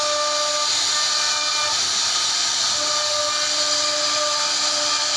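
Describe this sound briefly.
CNC router spindle carving a relief pattern into a wooden panel: a steady high hiss from the spindle and cutter, with a whistling tone that comes and goes as the bit works through the wood.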